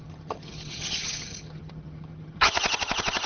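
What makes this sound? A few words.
airsoft gun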